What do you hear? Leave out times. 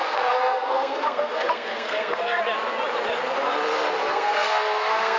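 Racing engines of rallycross buggies revving hard through a corner, the pitch climbing, breaking off and climbing again a few times.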